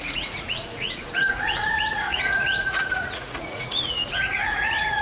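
A steady high insect buzz, with a bird's short falling chirps repeating about three times a second. A longer, held whistle-like note sounds twice, once about a second in and again near the end.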